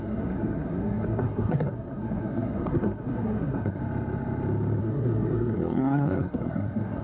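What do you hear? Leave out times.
Onboard sound of an adventure motorcycle ridden over a rough dirt and gravel track: the engine runs steadily, its note rising and falling with the throttle, with scattered knocks and clatter from bumps and stones.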